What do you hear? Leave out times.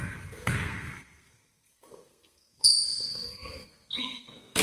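A basketball bouncing on a hardwood gym floor: several separate bounces at uneven spacing.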